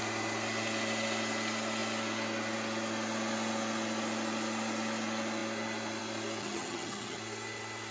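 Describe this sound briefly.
Gas-powered backpack leaf blower running steadily at working throttle, its engine drone mixed with air rushing from the blower tube.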